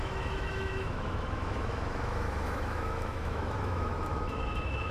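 Dense road traffic heard from a moving scooter: a steady rumble of engines and road noise, with vehicle horns sounding about the first second and again near the end.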